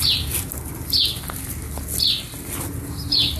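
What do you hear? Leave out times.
A bird calling repeatedly outdoors.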